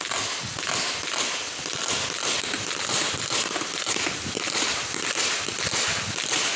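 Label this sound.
firework cake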